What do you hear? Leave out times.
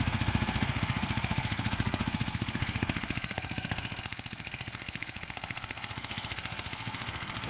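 1982 Honda Hondamatic motorcycle's parallel-twin engine idling with a steady, rapid pulsing beat.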